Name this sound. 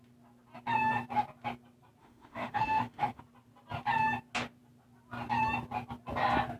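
chicken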